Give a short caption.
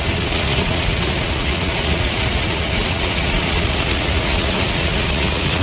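Heavy rain falling on a car's roof and windshield, heard from inside the cabin, over the steady rumble of tyres and engine on a wet highway. A constant, even hiss with no breaks.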